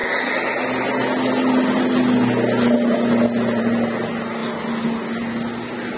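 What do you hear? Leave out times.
Road traffic.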